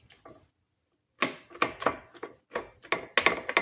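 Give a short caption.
Two metal spoons clinking and scraping against a stainless steel platter while the flesh of a baked sea bream is worked off the bone.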